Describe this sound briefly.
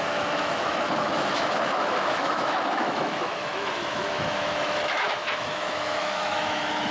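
Engine and hydraulics of an amphibious dredging excavator running steadily with a constant whine, and a few sharp knocks as its grapple bucket works.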